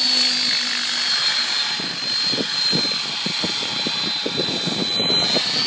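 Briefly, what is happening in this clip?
Electric Mikado Logo XXtreme 800 RC helicopter spooling up.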